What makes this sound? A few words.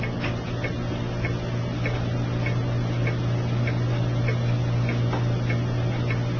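hum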